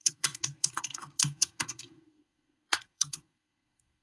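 Typing on a computer keyboard: a quick run of keystrokes for about two seconds, then a few more keystrokes a second later.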